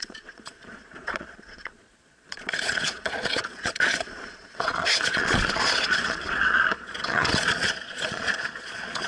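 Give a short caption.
Grass, dry stalks and twigs scraping and rustling against a body-worn action camera as the wearer pushes through dense undergrowth.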